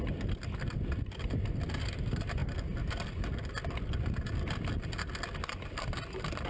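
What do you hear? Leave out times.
Mountain bike clattering and rattling over a rough, rutted dirt track at speed, a dense run of small knocks over a steady rush of tyre and riding noise.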